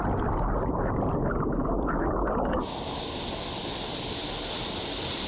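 Muffled underwater rumbling and bubbling, heard with the camera submerged just after a jump into a waterfall pool. About two and a half seconds in, the camera breaks the surface and the steady rush of the waterfall takes over.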